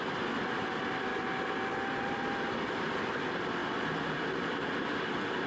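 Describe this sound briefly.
Steady engine and tyre road noise from inside a car cruising on an expressway, with a faint whine that drifts slightly in pitch.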